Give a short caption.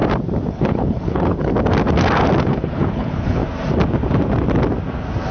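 Wind buffeting the microphone on an open ship's deck at sea, a loud steady rush with several stronger gusts, over the sound of the water and the ship under way.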